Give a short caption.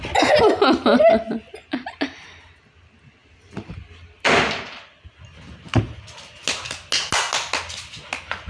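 A village dog scuffling about during play.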